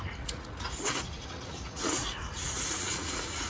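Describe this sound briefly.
A person slurping spicy instant noodles and chewing: long hissing slurps of noodles drawn into the mouth, broken by short wet clicks.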